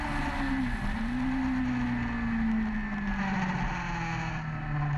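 Onboard sound of a track motorcycle's engine with wind rush. The engine note breaks briefly for a gear change about a second in, then falls steadily as the bike slows and leans into a corner, and starts to rise again near the end as it drives out.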